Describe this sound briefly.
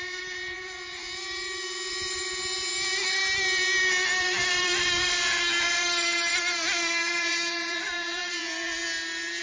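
Radio-controlled racing boats running at speed, their engines a continuous high buzzing whine with brief pitch glides as boats pass.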